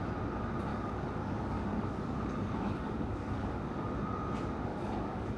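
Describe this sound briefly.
Steady running noise heard inside a Tohoku Shinkansen car at speed: a constant rumble with a faint high steady hum.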